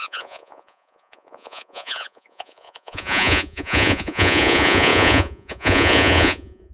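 Ratchet wrench clicking as a lower rear shock absorber bolt nut is run on: scattered single clicks at first, then loud, rapid ratcheting from about three to six seconds in, in two long runs.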